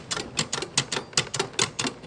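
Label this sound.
cream filler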